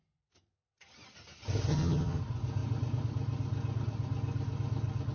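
Two clicks, then the twin-turbocharged engine of a 1986 Buick Regal cranks briefly on the starter and catches a little over a second in, settling into a steady idle at about 1,000 rpm.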